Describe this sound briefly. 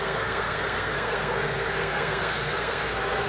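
Sandblasting nozzle blasting copper slag abrasive with compressed air against a narrow boat's hull, stripping paint and filler.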